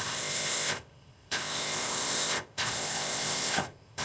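Badlands Apex 5500 lb short-drum electric winch motor running in short bursts on its first test. Three runs of about a second each, with brief stops between them, and a fourth run starting near the end.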